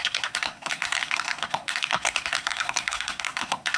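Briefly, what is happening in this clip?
Continuous typing on a Royal Kludge RK Round mechanical keyboard with stock pre-lubed RK Pink switches and round typewriter-style keycaps: a dense, quick clatter of key presses.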